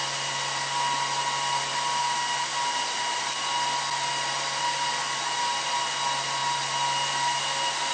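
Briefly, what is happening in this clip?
HP ProLiant ML350 G6 server's cooling fans running loud and steady while it boots through its power-on self-test.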